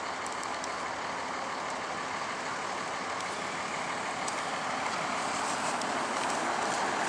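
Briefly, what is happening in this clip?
Road traffic going by.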